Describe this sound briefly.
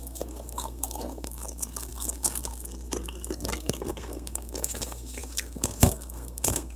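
Close-miked chewing of a mouthful of honey-dipped cheese pizza: irregular crisp crunches and wet mouth sounds.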